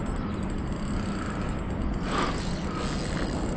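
Spinning reel's drag ticking and buzzing as a hooked fish, likely a dusky flathead, pulls line against a hard-bent rod, over steady wind and water noise.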